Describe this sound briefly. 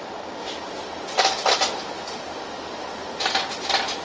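Inside a Mercedes-Benz Citaro city bus under way.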